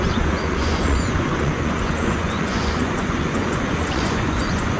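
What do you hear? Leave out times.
Steady outdoor noise over open rice paddies, with short, faint high bird chirps now and then.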